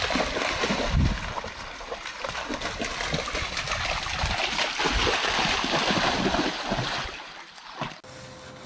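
A dog splashing as it runs and jumps through a shallow creek, water churning, with one sharp splash about a second in. Near the end it gives way to a quiet room with a faint steady hum.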